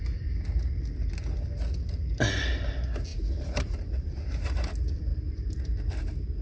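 Wire strippers and thin automotive wiring being handled and worked in a cramped engine bay: scattered light clicks and rustles, with one longer scraping rustle about two seconds in, over a steady low rumble.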